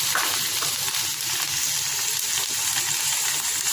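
Chopped shallots, curry leaves and tomato sizzling steadily in hot oil in a stainless steel kadai, with one brief click about a third of a second in.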